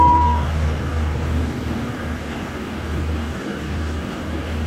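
German level-crossing warning bell: its last ring dies away within the first second, sounding while the red lights show for an approaching train. Then only a low steady rumble remains.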